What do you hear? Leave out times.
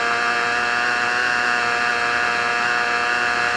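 Racing motorcycle engine heard onboard, held at high, nearly steady revs under full throttle.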